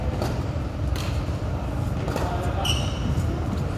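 Badminton hall ambience: a steady low rumble with a few sharp clicks scattered through it, and a short high squeak about two and a half seconds in from a sports shoe on the court mat.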